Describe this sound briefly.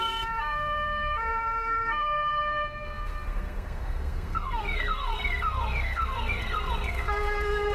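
Several emergency-vehicle sirens sound at once.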